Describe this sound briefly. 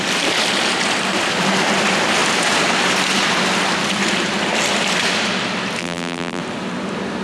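Water splashing and streaming off a person climbing out of a pool onto the tile deck.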